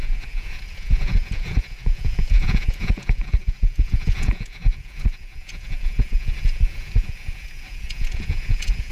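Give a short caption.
Mountain bike rattling down rough, rocky singletrack: a constant run of irregular thumps, knocks and clatter as the tyres and suspension hit rocks and roots, over a steady high hiss.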